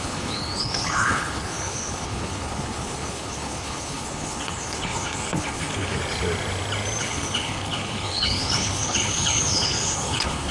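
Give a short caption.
Spring woodland ambience.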